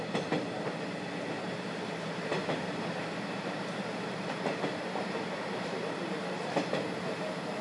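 Series 50 passenger coach running along the line, heard from inside with the window slightly open: a steady rolling rumble, with wheels clicking over rail joints in quick pairs about every two seconds.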